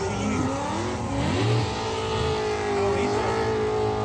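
Car engine revving hard, its pitch swinging up and down, with tyres squealing as a police-style car spins burnout donuts.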